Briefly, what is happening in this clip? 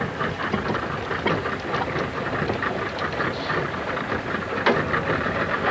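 Outboard motor running steadily at trolling speed, heard from aboard the boat it drives, a fast, even rattle.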